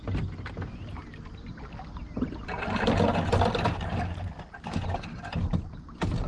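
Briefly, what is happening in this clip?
Knocks and clatter of a fishing kayak on the water, against its hull and gear.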